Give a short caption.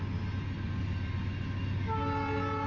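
Diesel freight locomotive horn sounding the grade-crossing signal, long, long, short, long, over the steady rumble of the approaching locomotives' diesel engines. The engines grow louder as the lead units pass, with rail clatter from the train.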